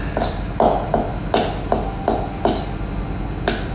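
Metal fork clinking and scraping against a stainless steel mixing bowl while fluffing and breaking up compacted couscous, about two uneven strikes a second.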